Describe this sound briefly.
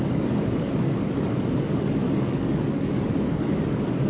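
Mercedes-Benz E 200 W211 driving at speed on the autobahn: a steady rush of tyre, wind and engine noise, holding even with no rise or fall in pitch.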